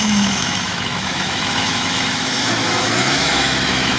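Unimog truck engine running at low speed in deep swamp, its pitch rising about three seconds in as it is revved.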